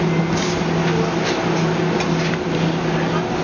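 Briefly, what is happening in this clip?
Steady ventilation hum with a constant rushing noise, marked by a few faint clicks.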